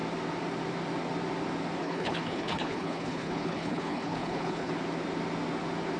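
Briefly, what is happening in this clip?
Steady whir and mains hum of running bench test equipment around a 1950s vacuum-tube frequency counter, with a constant low hum tone.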